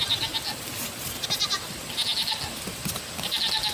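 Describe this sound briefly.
Goat kids bleating.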